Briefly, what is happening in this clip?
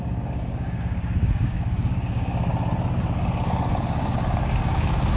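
A motor vehicle's engine running with a steady low hum.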